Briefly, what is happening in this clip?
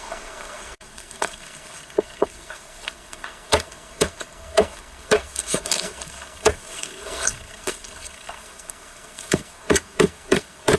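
A cleaver chopping lemongrass stalks on a thick wooden block, in sharp single strokes.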